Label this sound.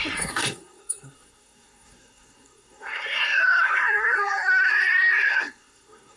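cat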